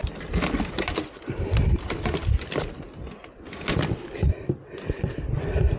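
Footsteps with the rattle and knock of a mountain bike being handled over rough, rooty ground: an irregular run of thuds and clicks, loudest about three and a half and five and a half seconds in.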